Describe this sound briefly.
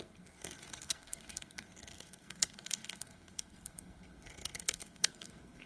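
Snap-off utility knife blade shaving curls off a bar of dry soap: repeated crisp scraping and crackling cuts, mostly short, with a few longer scrapes.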